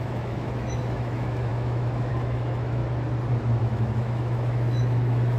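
A steady low hum with an even hiss behind it, like a building's ventilation or air-handling system running.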